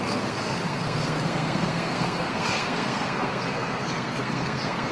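Steady hum of city street traffic.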